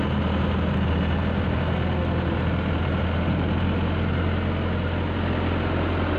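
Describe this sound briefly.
Wheel excavator's diesel engine running steadily with a low, even hum, heard from inside the operator's cab.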